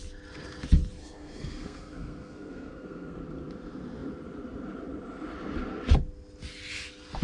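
Cardboard product box being handled and its tight-fitting lid lifted off: a soft knock about half a second in, a sharper knock about five and a half seconds in, then a brief swish as the lid comes away, with small taps near the end.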